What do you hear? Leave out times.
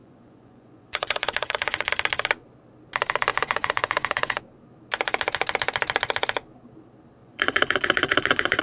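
Typing on a TX EO87 mechanical keyboard with an aluminium plate, lubed KTT Red Wine linear switches and pudding keycaps.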